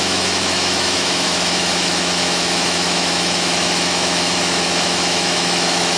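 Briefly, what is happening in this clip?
Pitts Special aerobatic biplane's piston engine and propeller droning steadily overhead.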